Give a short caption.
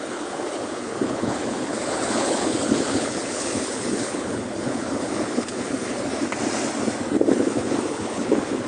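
Ocean surf breaking and washing over a rocky reef shelf: a continuous rushing wash with louder crashes of incoming waves now and then.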